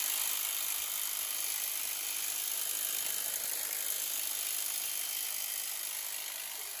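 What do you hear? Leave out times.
Electric hedge trimmer running steadily as its reciprocating blades clip across the top of a boxwood hedge, a quiet even whir.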